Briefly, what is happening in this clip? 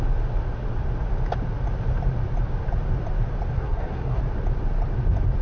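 Steady road noise of a car driving on a rain-wet road, heard inside the cabin: a low rumble of tyres and engine with a light hiss.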